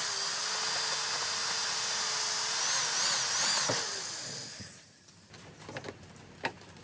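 Hand-held power drill running steadily at high speed against a plastic car bumper for about five seconds, then stopping. A few sharp clicks follow as a screwdriver pries at the bumper plastic.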